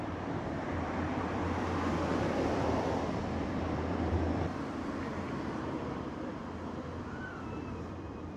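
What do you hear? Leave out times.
Road traffic.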